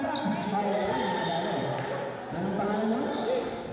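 Voices of people talking nearby during a basketball game, with a basketball bouncing on a hardwood gym floor.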